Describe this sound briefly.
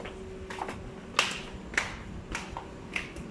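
Footsteps in sandals on tiled stairs going down.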